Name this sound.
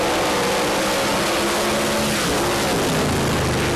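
drag car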